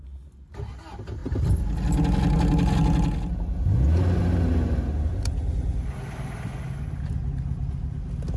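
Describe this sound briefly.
A few clicks from the door of a 1973 MGB roadster.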